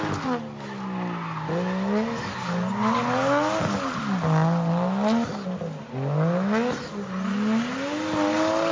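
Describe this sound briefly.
A 1JZ-swapped Lexus IS300's turbocharged 1JZ-GTE straight-six is revved up and down over and over while the car does donuts, its rear tyres spinning and squealing.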